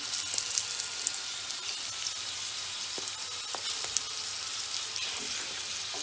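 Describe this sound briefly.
Nettle-stuffed flatbreads frying on a non-stick griddle: a steady sizzle and crackle, with brief taps and scrapes of a wooden spatula now and then.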